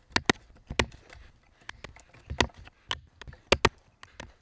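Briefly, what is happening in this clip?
A hammer striking a Japanese chisel as it chops a mortise into a softwood beam: sharp separate knocks in short bursts of two to four, with brief pauses between.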